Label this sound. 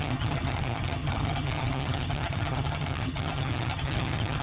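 car engine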